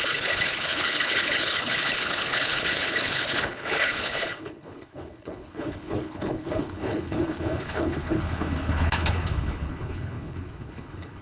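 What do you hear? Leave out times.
Long hollowing tool cutting inside a segmented wooden vase spinning on a wood lathe: a loud, steady scraping hiss as shavings pour out.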